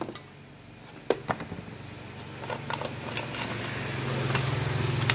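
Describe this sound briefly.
Clicks and clatter of a plastic steam iron's housing, its sole plate and a screwdriver being handled and knocked on a wooden workbench during disassembly.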